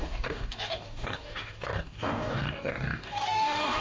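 Sow grunting and snuffling as she roots and feeds in straw and grass. Near the end a goat starts bleating.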